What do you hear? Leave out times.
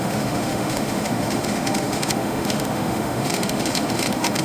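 Small scissors snipping through a paper sticker sheet in a run of short, irregular cuts.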